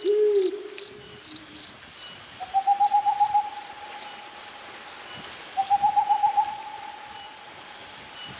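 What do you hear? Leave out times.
Owl hooting.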